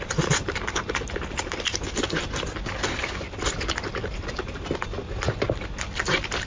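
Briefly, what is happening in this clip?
Wet chewing, slurping and lip smacking of someone eating sauced grilled squid, with the rubbery flesh torn apart by hand.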